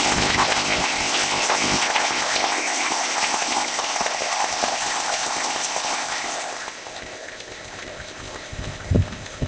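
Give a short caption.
Water running and splashing over small stone drops in a rock-lined backyard stream and waterfall, a steady rushing trickle.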